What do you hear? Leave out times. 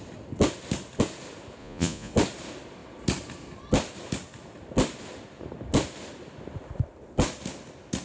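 Aerial consumer fireworks going off.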